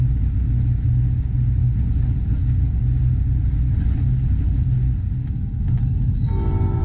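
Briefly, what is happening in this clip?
A train sounding its multi-chime horn in the grade-crossing pattern, two long blasts, one short and one long, over the steady low rumble of the train running.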